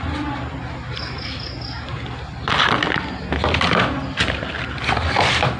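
Unboxing handling noise: a cardboard box and a plastic earbuds charging case rustled, clicked and knocked on a table, in a few quick clusters of sharp clicks starting a little before halfway.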